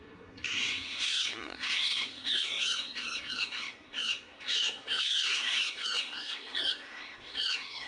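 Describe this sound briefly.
Indian ringneck parakeet calling in quick runs of short, shrill squawks, with a couple of brief pauses.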